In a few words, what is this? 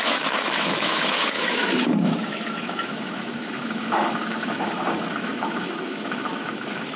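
frying meat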